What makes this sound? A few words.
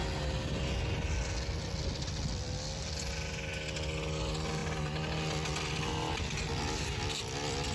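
small engine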